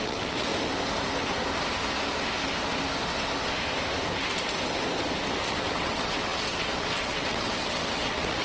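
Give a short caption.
Inside a 1988 Ikarus 280.03 articulated bus under way: the diesel engine runs under a steady din of road noise, and the body and fittings rattle.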